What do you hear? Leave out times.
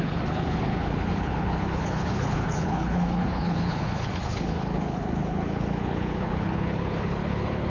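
Go-kart motor running at speed, heard from on board the kart, a steady drone whose pitch drifts up and down through the corners.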